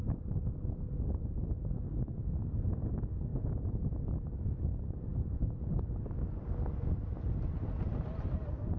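Wind buffeting a car-mounted microphone over road and tyre noise of a car at highway speed, a steady low rumble; a hiss swells briefly about six and a half to eight and a half seconds in.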